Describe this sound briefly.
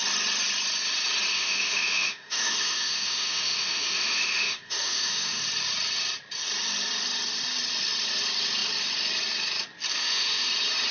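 Wood lathe: a turning tool scraping against the spinning wood, a steady rasping hiss.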